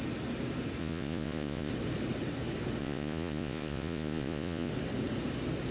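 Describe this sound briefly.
Steady road and engine noise heard inside a moving car's cabin.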